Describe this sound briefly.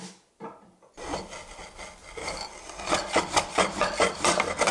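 Steel cutter of a fenced hand grooving tool scraping along a wooden board as it cuts a groove: runs of quick rasping strokes.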